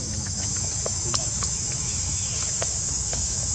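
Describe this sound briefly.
Steady high-pitched insect drone over a constant low rumble, with scattered small clicks.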